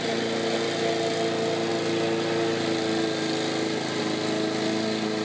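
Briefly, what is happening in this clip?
Walk-behind petrol lawn mower with a Briggs & Stratton engine running steadily while cutting grass, its engine note wavering a little in pitch.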